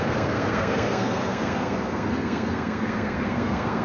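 Steady hum of road traffic from a nearby highway.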